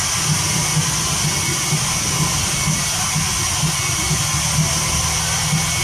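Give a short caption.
Handheld hair dryer blowing steadily over a fresh screen print to dry the ink.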